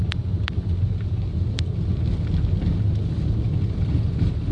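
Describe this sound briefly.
Car driving along a concrete street, heard from inside the cabin: a steady low rumble of road and engine noise, with scattered light clicks and knocks.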